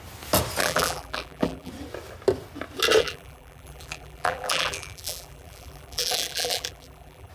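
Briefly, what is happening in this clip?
Irregular clinks and clatters of hard objects, with short ringing after some of them.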